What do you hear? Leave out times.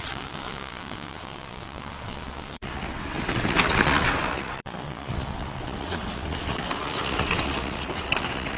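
Wind rushing over the microphone and road noise while a fat-tire electric mountain bike is ridden.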